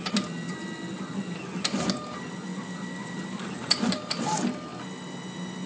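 Rapman 3D printer printing: its stepper motors whine in steady tones that switch on, off and change as the extruder head moves, over a steady low hum, with a few short clicks.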